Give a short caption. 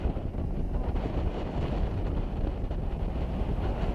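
Wind blowing on the microphone over the steady low rumble of a boat's engine on open sea.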